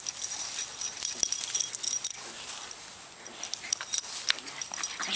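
Two small dogs, a Morkie puppy and a Yorkie, play-fighting on grass, their collar tags jingling in broken bursts as they tussle, with a few short dog noises in the second half.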